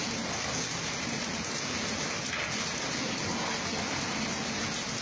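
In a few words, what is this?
whistle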